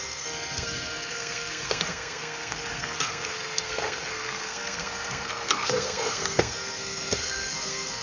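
Vegetable chunks and barley sizzling in a hot pot as they are stirred, the spoon scraping and knocking against the pot a few times.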